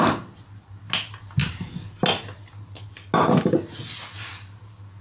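Wooden rolling pin knocking against a wooden countertop while rolling out dough: single sharp knocks roughly every half second, then a quick cluster of clattering knocks a little over three seconds in as the pin is set down.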